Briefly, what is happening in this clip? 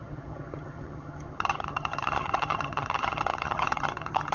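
Small electric motor of a spinning butterfly garden solar light whirring, with rattling and many light clicks from the spinning wings.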